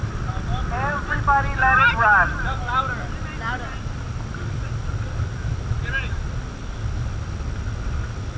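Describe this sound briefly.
Steady low rumble of wind and water on the microphone of a moving dragon boat.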